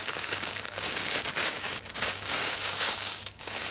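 Plastic bag crinkling and rustling as a folded canopy cover is pulled out of it, with one sharp crackle about one and a half seconds in.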